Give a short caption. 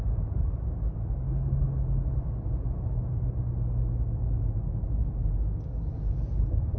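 Car driving at highway speed, heard from inside the cabin: a steady low rumble of engine and tyre noise.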